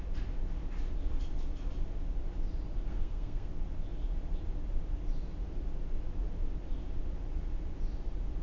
Soundscapes > Indoors
Kitchen Soundscape
The sound of my house's kitchen in silence. You can hear the hum of the fridge and my roommate typing in his room. Recorded with the integrated microphones on a Zoom H5, stereo settings.